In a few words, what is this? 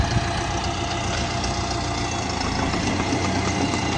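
tractor engine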